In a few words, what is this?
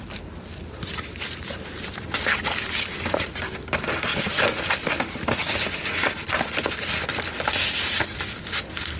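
paper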